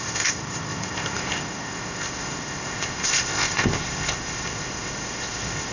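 Boxes of soft pastels being handled: one sharp click about half a second in, then a few soft knocks and rustles around four seconds in, over faint room tone.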